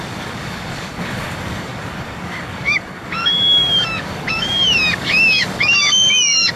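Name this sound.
waves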